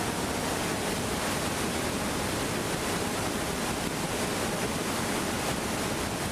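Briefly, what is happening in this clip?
Heavy wind rush on the onboard camera's microphone of a TBS Caipirinha FPV flying wing in flight.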